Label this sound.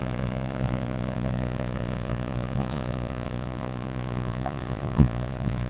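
truck engine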